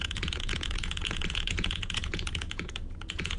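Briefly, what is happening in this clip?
Typing on a CMG TKL v2 mechanical keyboard with lubed Gateron Oil King linear switches in an aluminium full plate on an o-ring mount, under CRP Tulip R4 keycaps.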